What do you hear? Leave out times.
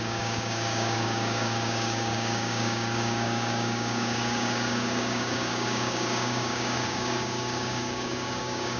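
Motorboat engine running steadily at speed while towing two inner tubes, with the rush of the churning wake.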